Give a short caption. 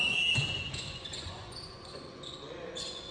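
A basketball bouncing on a hardwood gym floor again and again during play, with players and spectators calling out indistinctly, echoing in a large hall.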